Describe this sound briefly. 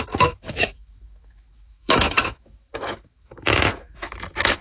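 Hard plastic toy parts being handled, giving irregular clicks, clacks and scrapes with short pauses between them.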